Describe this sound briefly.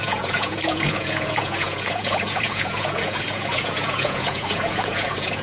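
Soft scratching and crumbling of potting soil as a thin stick pokes planting holes and cuttings are pressed in along the rim of a plastic pot, with many faint small ticks over a steady low hum.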